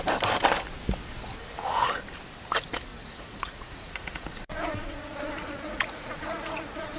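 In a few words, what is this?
cleaver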